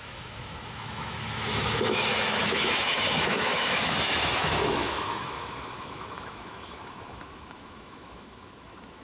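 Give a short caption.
Alstom Coradia LINT 41 diesel railcar approaching and passing over the level crossing.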